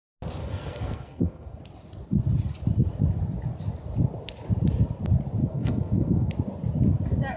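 Irregular low thumps and rustling with a few light clicks as a saddle and saddle pad are handled and set on a horse's back.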